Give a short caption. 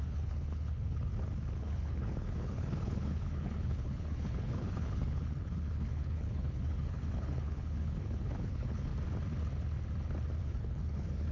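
Single-seat turbine-powered experimental helicopter in steady forward flight, heard from inside the cockpit: a constant deep rotor drone with a thin, steady high whine over it.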